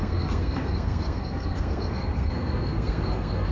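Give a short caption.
Crickets chirping in a steady, even pulse, over a low steady rumble of background noise.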